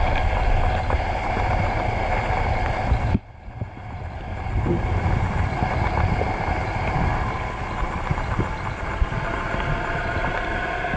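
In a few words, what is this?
bath pump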